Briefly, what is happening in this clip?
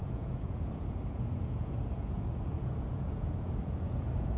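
City street traffic: a steady low rumble of vehicles.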